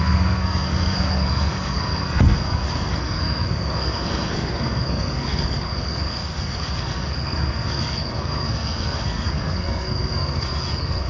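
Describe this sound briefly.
Night insects trilling steadily at a high pitch over a low rumble.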